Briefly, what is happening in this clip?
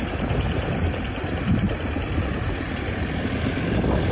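Kubota L4018 tractor engine running steadily as the tractor drags a levelling implement through a flooded paddy field.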